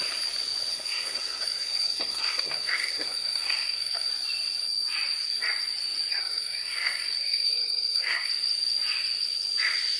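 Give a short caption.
Steady high-pitched insect drone.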